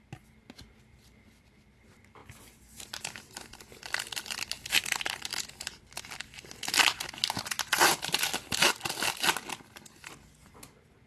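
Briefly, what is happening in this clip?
Light clicks and rustles of trading cards being handled.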